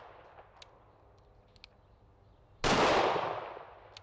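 Smith & Wesson Governor revolver firing a 2½-inch .410 shotshell loaded with four pellets of 000 buckshot. One sharp report comes a little under three seconds in and rings out over about a second. The fading echo of the previous shot is heard at the start.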